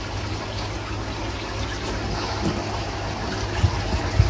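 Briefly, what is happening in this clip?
Steady trickle of running pond water, with a low steady hum underneath.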